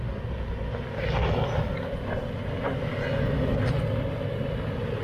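Lifted Toyota 4Runner's 4.0 V6 running low as the truck creeps over rough dirt ruts on crawl control. There is a steady low rumble with a steady hum over it, and a few short clicks or crunches under the tyres.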